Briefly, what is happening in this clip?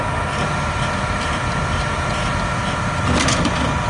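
HP Color LaserJet Pro MFP M277fw laser printer running a print job.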